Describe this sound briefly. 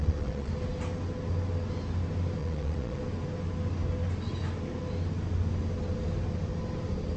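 Car ferry underway: its engines give a steady low rumble with a constant hum, over a wash of noise from the churning wake.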